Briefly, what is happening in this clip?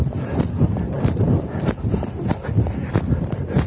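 A horse under saddle moving around an arena: a quick run of hoofbeats on soft footing over a constant close-up rustling and rubbing, like riding movement picked up on a body-worn microphone.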